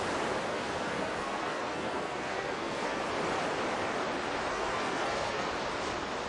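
Ocean surf washing and breaking in the shallows: a steady rushing of water.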